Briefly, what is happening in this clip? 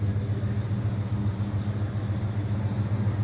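1987 Chevrolet C10 pickup's engine idling steadily.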